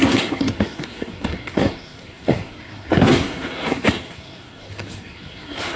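Cardboard fan box handled and set down on a tiled floor: a run of light knocks and scrapes, with one heavier thump about three seconds in.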